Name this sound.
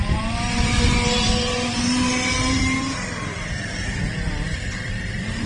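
RC car engine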